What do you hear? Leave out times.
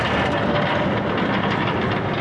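Almond slivering machine running steadily and loudly, a dense mechanical clatter with the nuts rattling along its ribbed stainless-steel chute.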